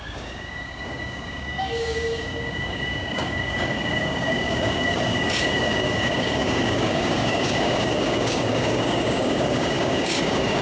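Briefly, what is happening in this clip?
Long Island Rail Road electric passenger train approaching and running past on elevated track.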